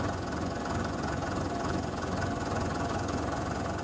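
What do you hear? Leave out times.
Fordson New Performance Super Major's three-cylinder diesel engine running steadily under load, pulling a plough.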